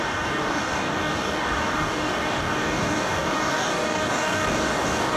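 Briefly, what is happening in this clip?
Popwing flying wing's electric motor and propeller whining steadily over rushing wind noise.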